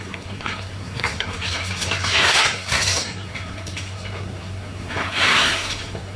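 Light clicking and rustling of a segmented metal belt being handled and fastened at the waist, with two short hissy swells about two and five seconds in.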